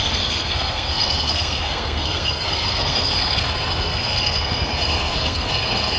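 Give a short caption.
Freight train wagons rolling past with a steady high-pitched wheel squeal over a low rumble.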